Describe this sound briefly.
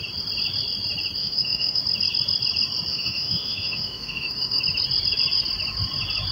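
An insect chorus of two kinds of insects: a high, continuous trill over a lower chirp that pulses in short repeated phrases.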